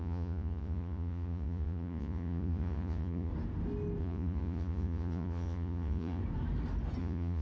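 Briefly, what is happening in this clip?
Steady engine and road noise heard from inside a moving bus.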